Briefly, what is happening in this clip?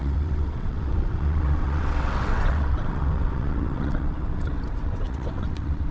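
Road noise of a car driving on a highway: a steady low rumble with tyre hiss, and other vehicles swishing past now and then.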